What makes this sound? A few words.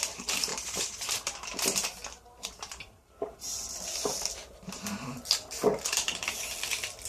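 plastic bottle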